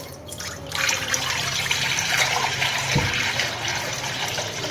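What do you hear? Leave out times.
Water poured in a steady stream into an empty metal kadai, splashing as the pan fills.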